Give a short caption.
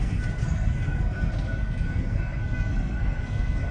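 Empty coal cars of a slow-moving freight train rolling past, a steady low rumble of wheels on rail.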